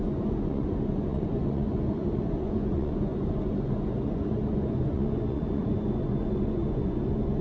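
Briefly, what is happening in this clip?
Steady rush of airflow and engine noise inside a Boeing 767-300's flight deck on final approach, even in level throughout.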